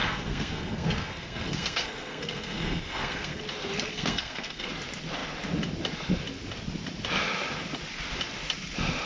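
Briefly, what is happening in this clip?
Mountain bike being ridden fast down a dirt singletrack: tyres on dirt.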